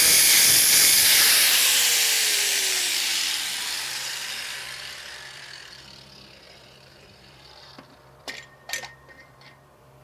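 DeWalt angle grinder grinding down the tack welds on a steel pipe, then switched off about one and a half seconds in, its whine falling in pitch as the disc spins down. A few light clicks and knocks follow near the end.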